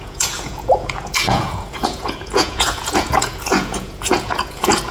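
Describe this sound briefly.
A person chewing a mouthful of rice with waterleaf soup and meat close to the microphone, with many sharp, irregular wet mouth clicks and smacks.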